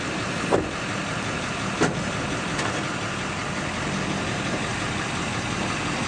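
Chevrolet Duramax diesel pickup engine running at idle as the truck reverses the boat trailer down the ramp, a steady low hum. Two brief knocks stand out, about one second and one and a half seconds in.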